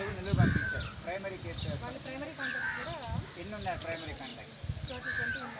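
Crows cawing several times, short harsh calls a second or two apart, with people talking faintly in the background.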